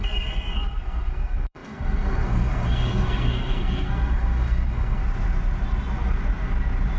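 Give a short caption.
Steady low background rumble, with a few faint metallic clicks and clinks of a socket wrench on bolts in a car's engine bay.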